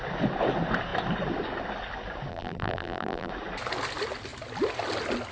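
A hooked fish thrashing at the water's surface while being played on a long fishing rod, making a run of irregular splashes.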